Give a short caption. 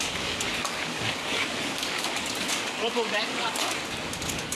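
A pack of mountain bikes riding past close by on a stone lane: a steady rush of tyre noise with many clicks and rattles from the bikes.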